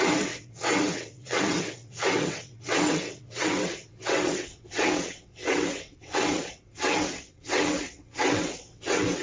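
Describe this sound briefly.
Whirlpool top-load washer (WTW4800XQ2) running its calibration cycle.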